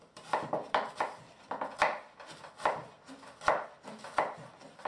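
Chef's knife slicing a red onion into thin rings on a wooden cutting board, the blade knocking on the board about twice a second: quite a racket.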